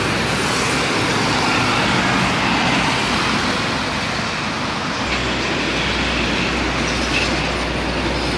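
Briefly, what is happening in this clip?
Large bus driving past close by.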